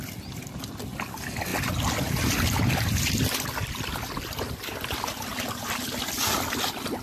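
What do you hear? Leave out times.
Muddy shallow water sloshing and splashing as hands grope through it and feet wade, with many small splashes and clicks.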